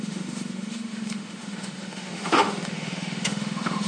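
Hand-pushed single-wheel cultivator with steel tines working dry soil: scraping and crunching through the earth, with scattered clicks and knocks, the loudest about two and a half seconds in, over a steady low hum.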